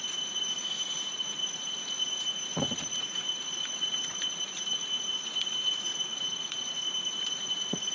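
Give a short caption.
Steady background hiss with a constant high-pitched whine.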